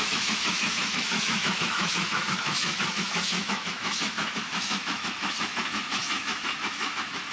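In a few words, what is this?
steam locomotive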